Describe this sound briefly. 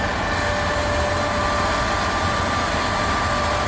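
Electric passenger train arriving on the near track.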